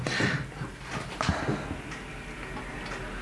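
Soft rustling of shredded cheese as fingers scoop it from a ceramic bowl and scatter it over a lasagna. A few light clicks come in the first second and a half.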